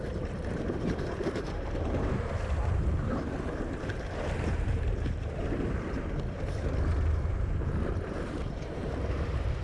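Wind rumbling on the microphone over open sea from a boat offshore, a steady, uneven noise with sea noise underneath, and a few faint clicks near the end.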